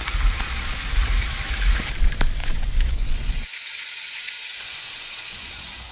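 A steady crackling hiss, with a low rumble beneath it that stops about three and a half seconds in and a few sharp clicks near the middle.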